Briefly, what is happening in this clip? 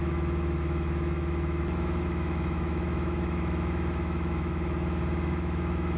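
Single-engine Cessna's piston engine and propeller running steadily in cruise, heard inside the cabin as an even drone.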